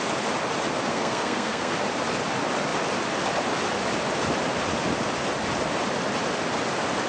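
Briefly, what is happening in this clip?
Iwatani-Primus P-153 gas canister stove burning at full flame: the burner's steady hiss under a pot of water.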